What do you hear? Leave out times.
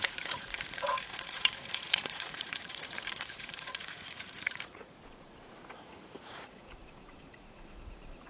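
Breaded crappie fillets sizzling and crackling in hot vegetable oil in a frying pan, with sharp clicks of a fork against the pan as they are lifted out.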